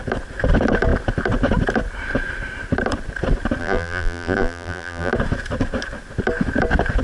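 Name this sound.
footsteps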